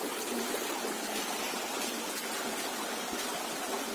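Shallow rocky forest stream running steadily, water rushing over stones through a small cascade.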